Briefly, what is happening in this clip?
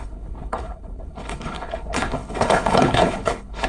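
Stiff clear plastic blister tray of toy packaging crackling and clicking as an action figure is worked out of it by hand.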